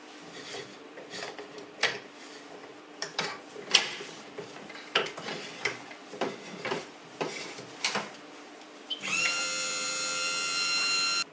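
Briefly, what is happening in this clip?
A specimen mounting press's lid and locking handle are fitted and turned by hand, making a string of irregular clicks and knocks.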